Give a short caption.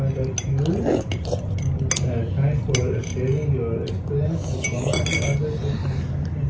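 A metal spoon clinking and scraping against crockery: a string of short sharp clicks.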